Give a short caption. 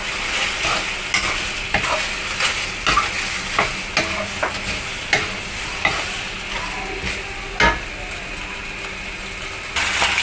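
Bacon and cream sauce sizzling in a nonstick wok while a wooden spatula stirs and tosses penne through it, with frequent sharp knocks of the spatula against the pan.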